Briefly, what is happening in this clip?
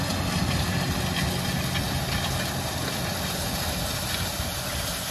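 John Deere tractor diesel engine running steadily during field work, its loudness swelling and easing slowly.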